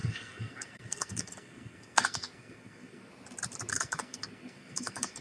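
Typing on a computer keyboard: four short runs of quick keystrokes.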